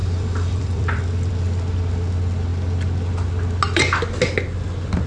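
Marinara sauce being poured from a glass jar over fish in a foil pan, over a steady low hum. A few sharp clinks and taps of the jar come about three and a half seconds in.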